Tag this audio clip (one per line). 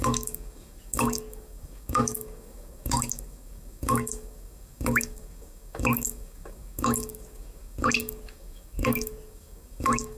water
tap
drip
sink
liquid
dripping